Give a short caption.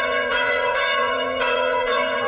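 Church bells ringing: struck strokes that ring on and fade.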